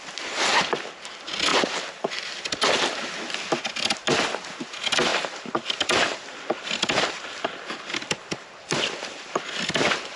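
Fixed-blade knife whittling the end of a freshly cut wooden pole: short shaving strokes, about one a second, some with a sharp knock as the blade bites into the wood.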